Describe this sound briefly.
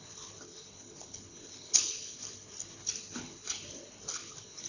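A person chewing a fried chicken snack with the mouth close to the microphone: faint wet chewing and scattered small mouth clicks.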